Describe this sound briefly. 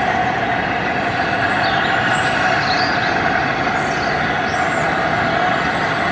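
Steady humming drone of an approaching train in the distance, over a low rumble, with faint high chirps now and then.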